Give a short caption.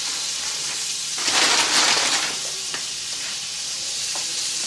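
Steak sizzling on a gas grill with the lid closed.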